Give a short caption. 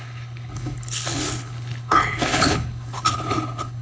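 Raw rice scooped with a plastic measuring cup and poured into a rice cooker's inner pot: the dry grains hiss and rattle in several pours, with two sharp knocks of the cup against the pot.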